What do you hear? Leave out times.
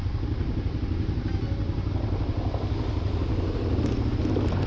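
Motorcycle engine running steadily while riding along a gravel road, with wind buffeting the on-board microphone.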